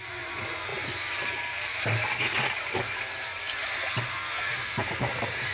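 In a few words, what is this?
washing machine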